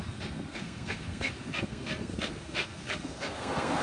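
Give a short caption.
Victorian Railways R class steam locomotive R761 running ahead of the train, its exhaust beats coming rapidly and evenly over the rumble and clatter of the carriage on the rails, heard through an open carriage window.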